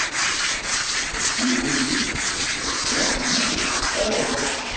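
Hand wet sanding of black single-stage paint with fine-grit sandpaper, rubbing in steady strokes over the wet panel to level the orange peel.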